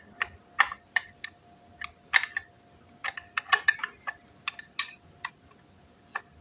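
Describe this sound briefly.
Irregular sharp clicks and taps of small plastic toy-locomotive parts being handled and a screwdriver working into the plastic chassis during disassembly.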